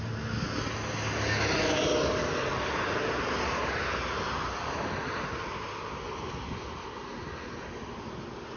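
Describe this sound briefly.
Road traffic passing on a seafront road.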